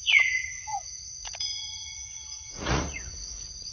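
Steady high-pitched insect chorus, continuous throughout. About a quarter second in comes a brief squeak falling in pitch, a few light clicks follow, and near three seconds there is a short, duller rustling burst.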